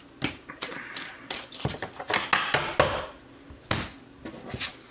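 Deck of oracle cards being shuffled and handled: a string of sharp taps and clicks, with a papery flutter of cards around the middle.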